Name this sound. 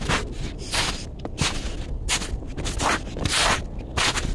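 footsteps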